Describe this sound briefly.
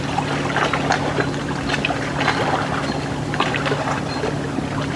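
Small lake waves lapping and splashing irregularly at the water's edge, with a steady low hum underneath.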